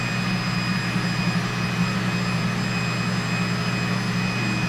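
Ritmo RAM28 hydraulic butt fusion machine running steadily while its facer spins, planing the ends of 4-inch HDPE pipe held under about 168 PSI facing pressure: a steady hum with a thin high whine over it.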